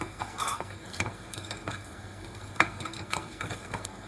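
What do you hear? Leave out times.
A metal spoon stirring a thick buttermilk gravy in a steel pot, clinking and scraping irregularly against the pot.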